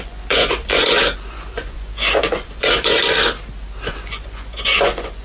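A cat's bowl knocked and scraped against a wooden floor as the cat paws at it: about six short, clattering bursts with pauses between.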